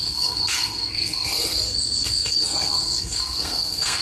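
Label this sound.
cricket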